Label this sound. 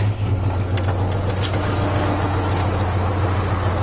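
truck engine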